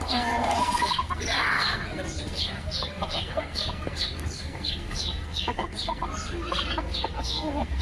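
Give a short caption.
Roosters clucking.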